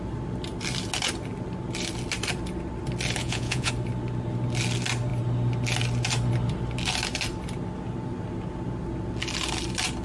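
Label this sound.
kitchen scissors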